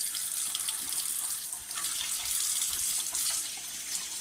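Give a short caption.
Kitchen tap running as a skinned rabbit is rinsed under it in the sink, water splashing steadily.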